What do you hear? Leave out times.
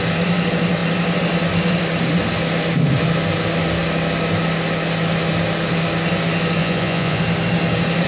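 Mini five-axis vertical CNC machine carving a wooden blank, its spindle motor running with a steady hum as the tool cuts into the wood.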